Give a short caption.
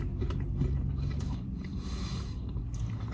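A man biting into and chewing a fried chicken sandwich with crispy fried onions: soft crunching and wet mouth sounds over a low steady hum.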